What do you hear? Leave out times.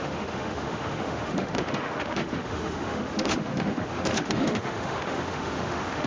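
Loud wind buffeting the microphone of a phone filming from a moving vehicle, coming in uneven gusts over a steady road rumble.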